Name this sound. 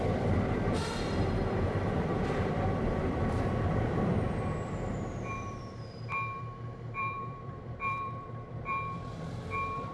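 locomotive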